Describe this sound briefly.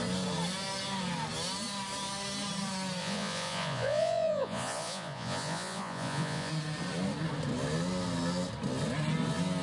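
Several small mini dirt bike engines running and revving unevenly as young riders struggle through thick mud.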